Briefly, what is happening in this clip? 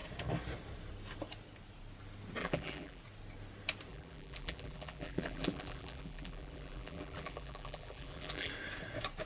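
Metal clicking, knocking and scraping as a string trimmer's drive shaft is slid into its tube and the gearbox head is fitted back on by hand.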